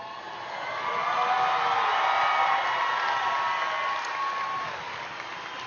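A large crowd cheering and clapping, many voices at once, swelling over the first couple of seconds and fading toward the end.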